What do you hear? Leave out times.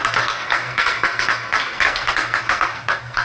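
Applause.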